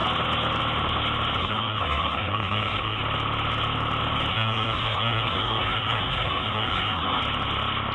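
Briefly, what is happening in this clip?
Motorcycle engine running steadily while riding along, heard from on the bike.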